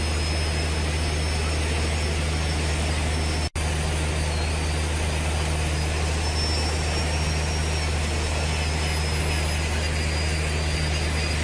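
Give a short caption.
Electric hand grinder running steadily with a cup-shaped grinding bit on the tungsten carbide buttons of a borewell down-the-hole drill bit. Its high motor whine wavers up and down as the load changes.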